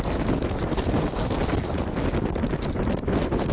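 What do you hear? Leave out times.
Wind buffeting a GoPro action camera's microphone during a fast mountain-bike descent, over the rattle and crunch of the Pace RC295's tyres and frame on rocky singletrack.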